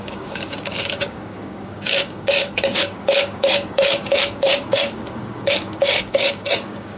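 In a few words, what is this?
scrub brush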